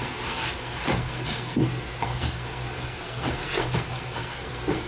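A cardboard box and a white foam packing insert being handled: scattered scrapes, rubs and light knocks, the sharpest about one and a half seconds in, over a steady low hum.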